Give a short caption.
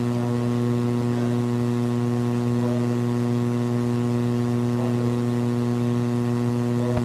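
Steady electrical mains hum: a low, unchanging hum with a ladder of evenly spaced overtones.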